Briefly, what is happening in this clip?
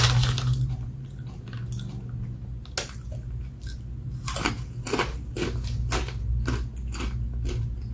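A person chewing crisp potato chips.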